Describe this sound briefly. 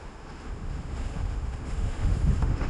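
Mountain bike descending a rocky dirt trail, heard from the rider's camera.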